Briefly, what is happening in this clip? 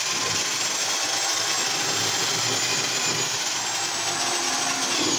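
Corded electric drill with a paddle mixer running at a steady speed, stirring distemper paint in a bucket.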